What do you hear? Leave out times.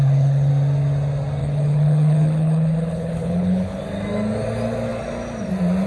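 Diesel pickup engine revving hard under load while pulling a weight-transfer sled.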